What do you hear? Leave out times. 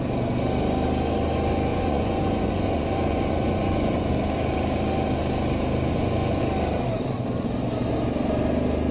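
Yamaha Kodiak 700 ATV's single-cylinder engine running under way on a dirt trail: a steady drone whose pitch rises and falls a few times with the throttle.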